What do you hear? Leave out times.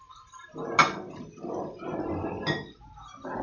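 A utensil stirring and tossing shredded vegetables in a wok, scraping and clinking against the pan in irregular bouts.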